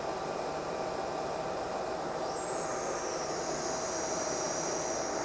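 The steady rushing noise of a 1.5 kW microwave air-plasma torch and its exhaust system running at full power. About two and a half seconds in, a high whine slides down in pitch and then holds steady.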